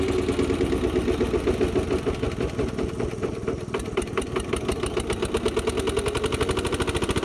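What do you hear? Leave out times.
VST Shakti 130-DI power tiller's single-cylinder diesel engine running with a steady, rhythmic firing beat, on a test run after a broken clutch pinion was replaced.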